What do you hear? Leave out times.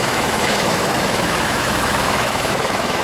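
A tour helicopter with a ducted tail fan comes in low and sets down close by on the pad, its engine and rotor running loud and steady.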